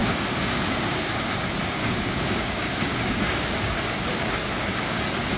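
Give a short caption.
Steady rushing of a tall waterfall plunging into its pool, an even wash of water noise with no breaks.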